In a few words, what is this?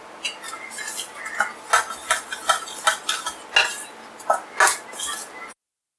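spoon and bowl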